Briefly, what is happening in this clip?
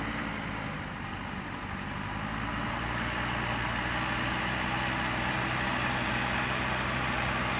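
JCB backhoe loader's diesel engine running at high revs while the machine works.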